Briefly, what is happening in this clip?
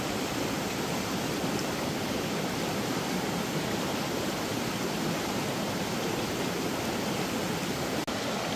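Running water: a steady, even rush of flowing stream water.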